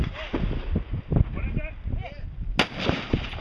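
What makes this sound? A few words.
rifle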